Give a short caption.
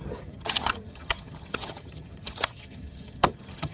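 Cellophane shrink wrap on a CD case crinkling as hands handle it, with a string of sharp crackles and clicks.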